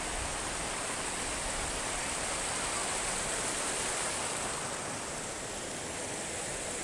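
Rushing mountain stream tumbling over rocks, a steady rush of water.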